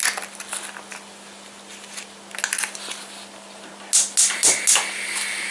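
Gas hob burner being lit: a quick run of about five sharp igniter clicks about four seconds in, then the steady hiss of the gas burning. Before that, a couple of light clicks and rattles.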